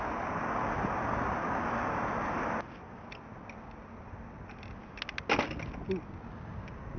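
Wind buffeting the microphone of a bicycle-mounted camera while riding, cutting off abruptly about two and a half seconds in. The rest is quieter road ambience with a short cluster of clicks and rattles about five and a half seconds in.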